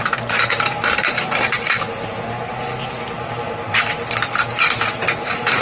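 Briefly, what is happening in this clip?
Scissors snipping through a thin aluminium drink can, trimming the cut edge level. The rapid snips come in four bursts with short pauses between.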